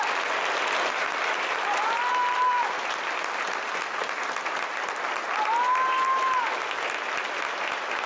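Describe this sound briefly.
Concert-hall audience and orchestra players applauding, dense and steady, with four short high calls that rise and fall over the clapping.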